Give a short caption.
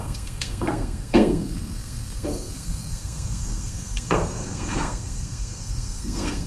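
Body-filler spatula scraping and tapping against the truck bed's corner as Bondo Glass fiberglass filler is spread on: a string of short, irregular scrapes and knocks.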